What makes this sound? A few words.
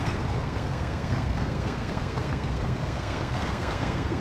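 wind and waves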